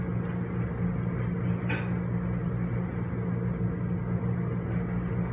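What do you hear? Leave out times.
A steady low hum over a faint hiss, with a few faint clicks.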